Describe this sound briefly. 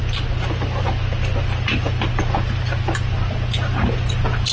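Close-miked eating: chewing and mouth sounds of rice and vegetable stew, with scattered light clicks of a spoon.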